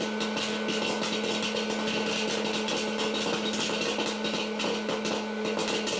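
A small motorized toy running: a steady buzzing hum with a fast, uneven rattle over it.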